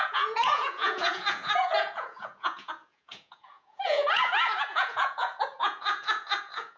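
Two girls laughing hard in rapid, rhythmic fits, in two bouts with a short pause about two and a half seconds in. A sharp smack comes about half a second in and another about four seconds in.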